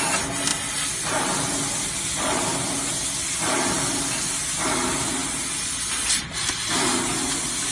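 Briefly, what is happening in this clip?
CNC fiber laser cutting machine cutting sheet metal: a steady loud hiss of assist gas at the cutting head.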